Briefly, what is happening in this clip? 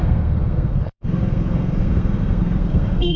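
Steady engine and road noise of a vehicle driving on a mountain road.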